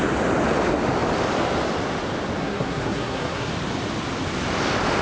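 Ocean surf breaking and washing up a steep sandy beach, a steady rush of water that swells slightly near the end.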